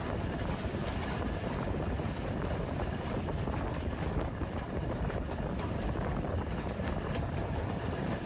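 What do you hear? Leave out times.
BR Standard Class 5 steam locomotive No. 73082 Camelot running along the line, heard close up from its footplate: a steady heavy rumble of wheels and motion, with the wheels clicking over the rail joints.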